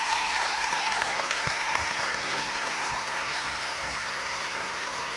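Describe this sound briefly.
Audience of schoolchildren and adults applauding steadily after a speech.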